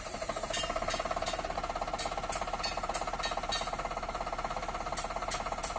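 Tata Magic Express common-rail diesel engine starting and idling steadily with a fast, even knock, with irregular sharp ticks over it. It is being run with the radiator cap off to check for coolant pressurising or bubbling from a failed head gasket.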